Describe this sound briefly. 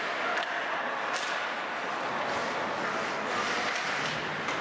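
Ice hockey game in play: a steady wash of skates on the ice and rink noise, with several sharp knocks of sticks, puck or players against the boards.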